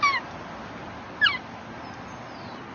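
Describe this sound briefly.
A woman vocally imitating a dog yelping after being struck: three short, high yelps, each falling in pitch, the first the loudest.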